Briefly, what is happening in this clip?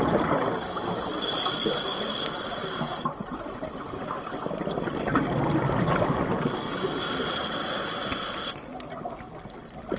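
A scuba diver breathing through a regulator underwater, heard through a waterproof camera housing.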